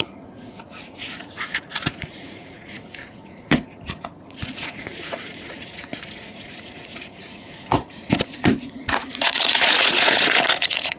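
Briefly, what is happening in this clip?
A foil trading-card pack being torn open by hand.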